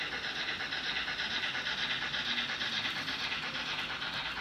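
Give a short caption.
H0-scale Märklin model of the SBB C5/6 steam locomotive running along the layout track with its freight cars.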